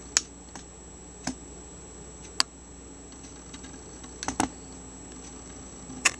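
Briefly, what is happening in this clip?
Camera handling noise: scattered sharp clicks and taps, about eight of them, over a steady low hum.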